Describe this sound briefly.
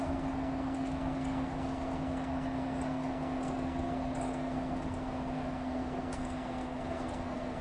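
Scania K360UA articulated bus's five-cylinder diesel and ZF Ecolife automatic driveline running under way, heard from inside the passenger cabin.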